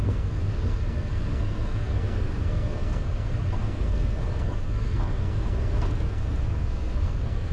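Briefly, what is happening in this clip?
Steady low rumble in the cockpit of a Boeing 737-800 with its CFM56-7B jet engines running.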